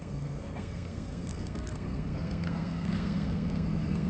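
Doosan 4.5-ton forklift's engine running steadily, heard from inside the cab, gradually getting louder as the truck drives on.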